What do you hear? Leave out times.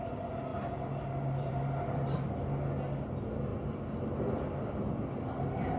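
Electric commuter train running at speed, heard from inside the carriage: a steady hum from the motors and wheels on the rails, with tones that drift a little in pitch as the train's speed changes.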